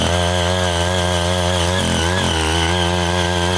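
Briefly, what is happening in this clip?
Small petrol engine of a CY80 mini power tiller running steadily while its rotary tines till the soil, its pitch wavering up and down as the load changes.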